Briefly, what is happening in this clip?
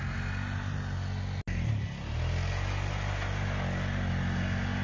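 Small off-road vehicle engines running and revving over several short clips joined by abrupt cuts.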